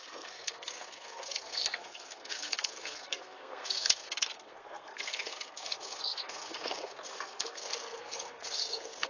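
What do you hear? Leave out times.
Wooden frame being hand-sanded with sandpaper: repeated short rubbing strokes along the timber rails.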